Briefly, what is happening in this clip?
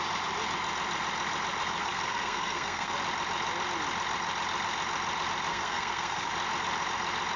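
A pump truck's 600 HP John Deere diesel engine running at a steady speed.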